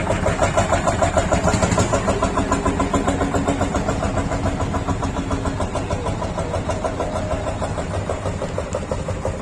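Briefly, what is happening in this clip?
Old hot-bulb single-cylinder two-stroke tractor engines running with a fast, even chugging.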